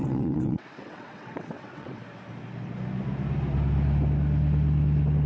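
A loud passage cuts off abruptly about half a second in. Then a lifted Ford F-250 pickup's engine comes up, running with a deep, steady note as the truck rolls slowly past, growing louder before holding steady.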